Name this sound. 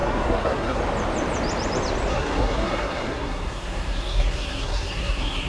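river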